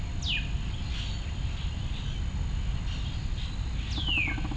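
A bird calling several times, each call a short whistle sweeping down in pitch, over a steady low rumble.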